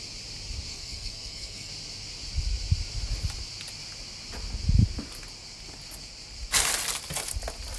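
Steady high-pitched chorus of insects, with soft footsteps and a sharp rustling crunch about six and a half seconds in, followed by a few smaller crackles.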